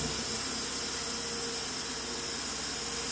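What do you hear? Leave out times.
Cook's 51-inch bandsaw sawmill running steadily while milling a large box elder burl.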